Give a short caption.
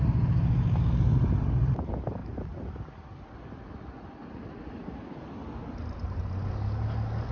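Road vehicle engines in a street, mostly the low, steady running of old double-decker buses driving past and idling.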